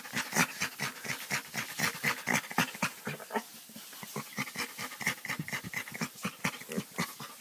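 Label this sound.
dog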